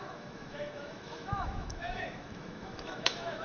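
Football players' short shouts carrying across the pitch, several brief calls over a steady open-air background, with one sharp knock about three seconds in.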